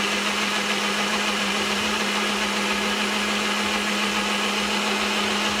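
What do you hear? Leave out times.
Single-serve bullet-style blender running steadily, puréeing melon chunks into a smooth liquid. Its motor hums with one constant low tone.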